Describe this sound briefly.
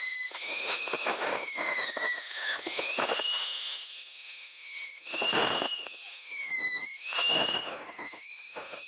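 High-speed rotary tool whining as its thin bit grinds out the centre hole of a small metal disc. The pitch sags and recovers again and again as the bit bites and eases off.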